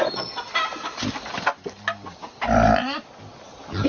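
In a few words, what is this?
wild boar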